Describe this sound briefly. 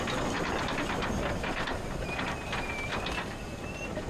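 Hunslet narrow-gauge steam tank locomotive 'Russell' standing in steam, with a low hiss and irregular light clicks and ticks.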